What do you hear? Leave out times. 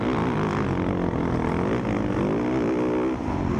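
Several motocross bikes racing, their engines revving up and down over and over as they accelerate and shift, with pitches rising and falling and overlapping one another.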